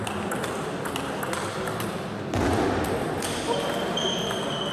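Table tennis rally: the celluloid ball clicks sharply back and forth off the paddles and table several times. About two and a half seconds in there is a dull thump, and then a few high held tones.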